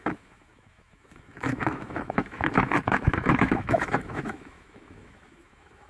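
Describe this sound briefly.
Crabs scrabbling inside a closed plastic food container, their legs and claws clicking and scratching on the plastic in rapid crackling patter.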